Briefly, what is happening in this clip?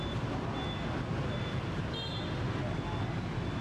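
Busy street traffic, mostly motorbikes, with indistinct voices of people around, a dense steady din.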